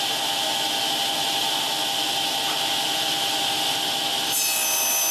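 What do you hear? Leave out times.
Table saw with a circular blade for acrylic running at speed with a steady whine.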